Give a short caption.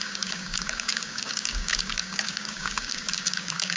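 Falling snow ticking on the camera in a dense, steady patter of tiny clicks.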